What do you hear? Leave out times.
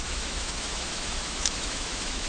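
Heavy rain falling steadily, an even hiss over a low rumble, with a few sharp ticks of drops striking close by.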